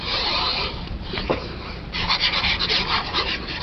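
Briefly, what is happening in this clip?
Fine plastic nozzle of a liquid glue bottle scratching across cardstock in quick strokes as glue is run along the card.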